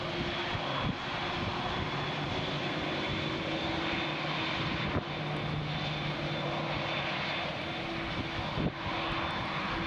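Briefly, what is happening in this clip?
Boeing 787-8's twin turbofan engines running at low taxi power.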